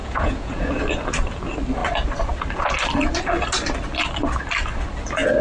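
A person drinking water from a glass mug: gulping and swallowing, with short wet mouth clicks scattered throughout.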